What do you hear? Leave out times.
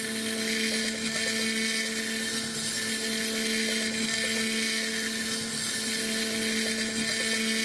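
CNC mill spindle running with a small end mill cutting Stone Hopea Burl wood on a rotary fourth axis: a steady whine.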